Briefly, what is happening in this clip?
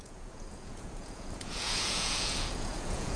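Wind ambience fading in from silence and growing steadily louder.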